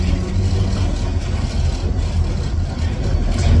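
A low, steady background rumble with no other clear event. A woman's voice starts a word right at the end.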